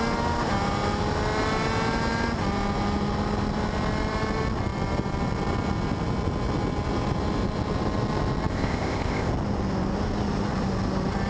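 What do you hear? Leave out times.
Onboard engine of a race vehicle on track at high revs.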